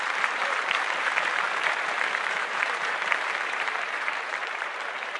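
Audience applauding steadily, many hand claps blending together and easing off slightly near the end.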